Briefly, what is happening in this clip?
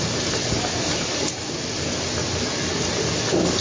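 Green gram sprout vadas deep-frying in oil in a kadai on a low flame: a steady sizzle and bubbling, with a few light clicks as the vadas are turned.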